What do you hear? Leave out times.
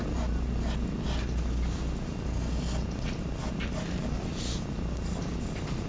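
Graphite lead in a metal-tipped lead holder scratching across drawing paper in short, irregular sketching strokes, over a steady low hum.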